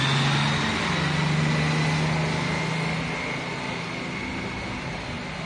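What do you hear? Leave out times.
A bus engine pulling away.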